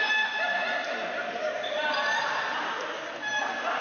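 Overlapping shouts and calls from a group of players, with a ball bouncing on the court floor, echoing in a large sports hall.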